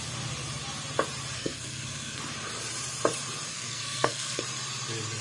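A metal ladle stirring a steaming pot of broth on a wood fire, clinking sharply against the metal pot about six times, over a steady hiss.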